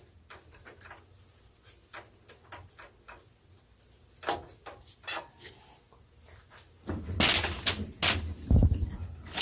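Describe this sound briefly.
Scattered small metal clicks and knocks of hand tools and tooling being handled at a milling machine.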